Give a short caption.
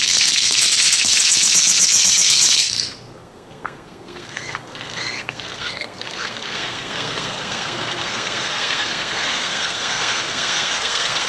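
Male King of Saxony bird of paradise calling.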